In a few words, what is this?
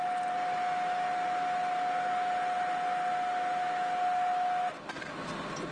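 metal lathe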